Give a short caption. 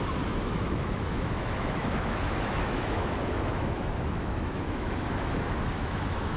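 Surf at the shoreline: small waves breaking and washing up the sand in a steady, continuous wash.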